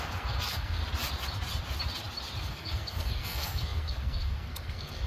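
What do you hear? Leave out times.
Nylon tent fabric rustling with scattered light clicks as a lightweight backpacking tent and its poles are handled, over a steady low wind rumble on the microphone and faint bird chirps.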